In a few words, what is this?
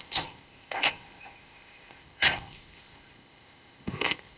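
torque wrench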